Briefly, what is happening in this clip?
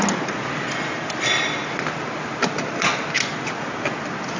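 Scattered small clicks and taps as hands plug in and turn the round metal cable connectors on a date printer's controller box, over a faint steady hum.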